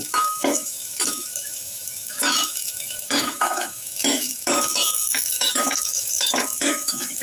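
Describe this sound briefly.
Garlic cloves being stirred as they sauté in oil in a stainless steel pan: a light, steady sizzle under frequent irregular scrapes and clinks of the stirrer against the metal, some of which ring briefly.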